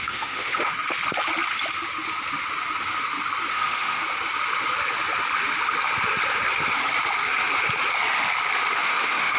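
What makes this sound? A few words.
stream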